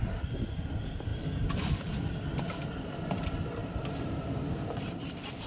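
Steady low rumble with a few light clicks and scrapes, as ginger-garlic paste is stirred into hot oil in a pan.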